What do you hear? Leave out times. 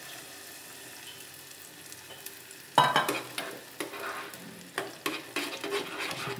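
Ghee sizzling gently in a small nonstick saucepan with fried cashews and raisins.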